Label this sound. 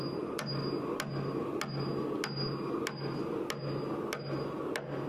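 hammer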